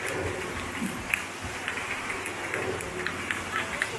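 A vintage motorcycle engine running as the bike circles the wooden Wall of Death drum, with a low pulsing rumble, under crowd voices.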